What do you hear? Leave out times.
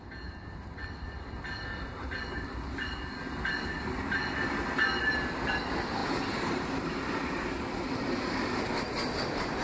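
Norfolk Southern freight train passing close by at speed.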